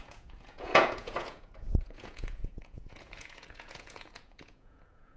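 Clear plastic parts bags crinkling and rustling as they are handled, loudest about half a second in, with a single sharp thump about one and a half seconds in and quieter rustling after.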